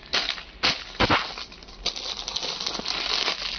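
Clear plastic saree packets crinkling as hands shift a stack of packed sarees: a few sharp crackles in the first second or so, then a steadier rustle.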